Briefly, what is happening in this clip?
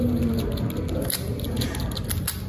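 A young squirrel gnawing on a piece of food held in its paws.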